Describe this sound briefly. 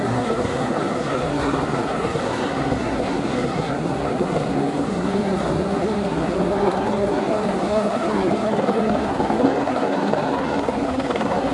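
Eurocopter AS350 Ecureuil single-turbine helicopter flying low overhead with a long line slung beneath it: a loud, steady sound of main rotor and turbine.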